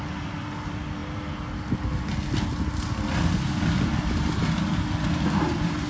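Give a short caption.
Bobcat compact track loader running with its Vail X Series brush cutter, clearing brush: a steady engine and cutter hum with louder surges as it works into the growth.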